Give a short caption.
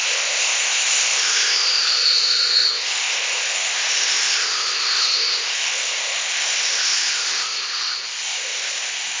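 Electric angle grinder with its disc grinding the steel edge of a lawn mower blade, running continuously.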